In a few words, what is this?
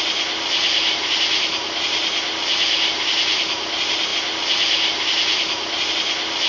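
rasping noise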